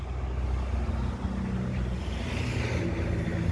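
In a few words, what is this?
car engine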